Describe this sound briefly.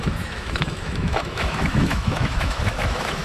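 Electric mountain bike moving over a rough dirt trail: steady wind rumble on the microphone with irregular knocks and rattles from the tyres and frame.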